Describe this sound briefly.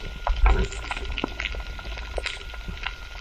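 Underwater reef crackle: a steady bed of many faint clicks and pops, typical of snapping shrimp.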